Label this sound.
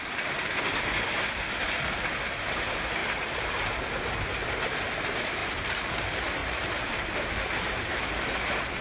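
crusher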